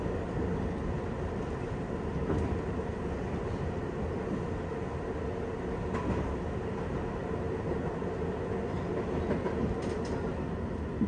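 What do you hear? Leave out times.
A 1983–84 Kawasaki R-62 subway car running through a tunnel, heard from inside at the front: a steady rumble of wheels on rail with a few sharp clacks.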